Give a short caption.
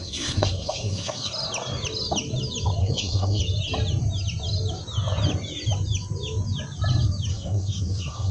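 Chickens calling.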